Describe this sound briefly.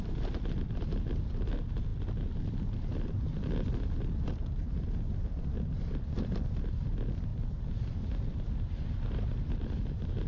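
Steady wind rush on the microphone of a camera carried on a cyclocross ride, a heavy low rumble with scattered clicks and rattles from the bike over rough ground.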